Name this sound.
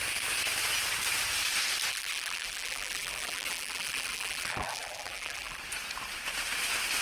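dog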